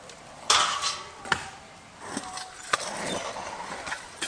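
Stunt scooter wheels rolling on concrete, with several sharp clacks of the scooter hitting and landing on the skatepark surface. The loudest clack comes about a second in.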